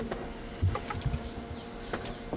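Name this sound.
power drill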